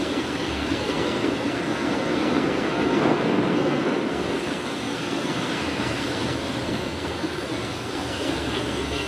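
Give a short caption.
Graphite pencil scratching on paper in quick, short shading strokes: a steady scratchy hiss.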